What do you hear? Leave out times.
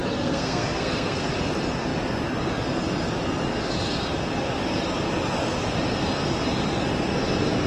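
Airbus A319-111's CFM56 jet engines at takeoff thrust during the takeoff roll, getting louder as the aircraft approaches.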